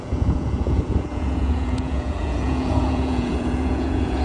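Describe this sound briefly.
Hidromek 140LC crawler excavator working: its diesel engine runs under load with a steady hum over a low rumble as the bucket digs and lifts soil.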